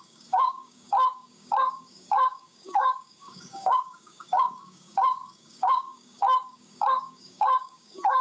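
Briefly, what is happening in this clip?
Barred rail (tikling) calling.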